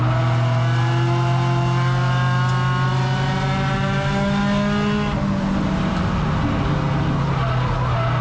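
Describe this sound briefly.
Race car engine heard from inside the car during a heat race.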